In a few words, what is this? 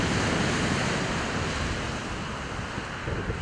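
ocean waves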